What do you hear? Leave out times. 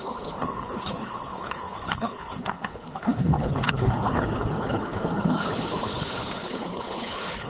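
Scuba diver breathing through a regulator underwater.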